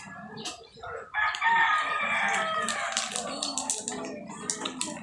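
A rooster crowing once, about one and a half seconds long, starting a little over half a second in. Then a run of crinkles and crunches from the foil wrapper of a Choco Mucho chocolate wafer bar being handled and bitten.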